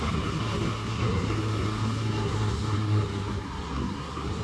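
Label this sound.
tractor engine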